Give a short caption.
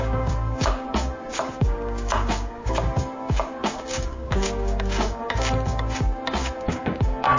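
Chef's knife chopping sweet peppers on a wooden cutting board: a quick, uneven run of blade strikes against the wood.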